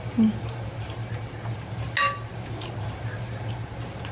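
A spoon clinks sharply once against a ceramic or glass bowl about two seconds in, ringing briefly. Fainter clicks of tableware come over a steady low hum.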